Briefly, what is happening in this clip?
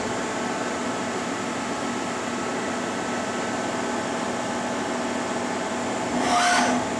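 1997 Bridgeport Powerpath 15 CNC lathe running with a steady hum of several held tones. Four short, louder hissing whirs break in.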